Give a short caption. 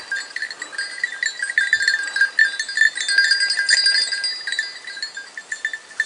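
Small metal bells jingling irregularly throughout, their ringing notes hanging on between strikes.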